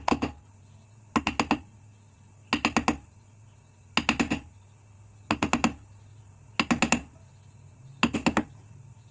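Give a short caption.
Band saw cutting kerfs into a wooden board, in three passes with short pauses.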